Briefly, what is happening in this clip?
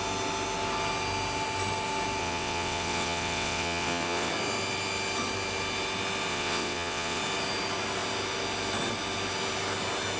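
CNC wood router running steadily over a wooden panel, a continuous spindle whine made of several steady tones over a hiss.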